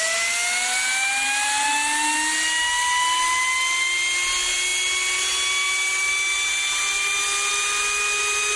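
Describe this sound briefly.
Steam-driven Tesla disc turbine spinning a VW Bosch car alternator, over a hiss of steam.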